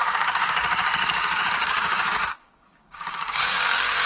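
Reciprocating saw (Sawzall) cutting pine lumber with a steady, fast buzz. It stops about two and a half seconds in, then starts again half a second later and runs on.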